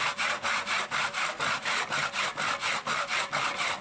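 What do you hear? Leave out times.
Handsaw cutting through wood held in a wooden saw guide: a few strokes, a short pause.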